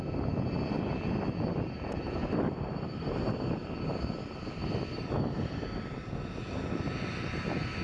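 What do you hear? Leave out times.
Airbus A330-300 twin turbofan jet engines running as the airliner lines up for takeoff. A steady engine roar with a high whine that rises in pitch as the engines spool up for the takeoff roll.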